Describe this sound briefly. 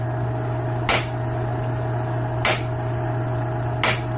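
Antler billet striking the edge of an obsidian preform.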